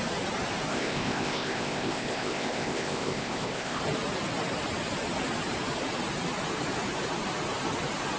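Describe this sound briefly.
Waterfall's falling water making a loud, steady, unchanging rush.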